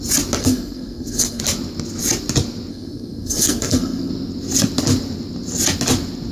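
Pokémon trading cards being slid off one another one at a time from a freshly opened booster pack: faint short card-stock slides and snaps, often in pairs, about one a second.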